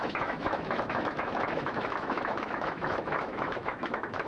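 Crowd applauding: many hands clapping together in a dense, steady patter.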